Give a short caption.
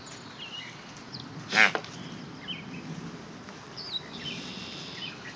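Wild birds chirping and singing.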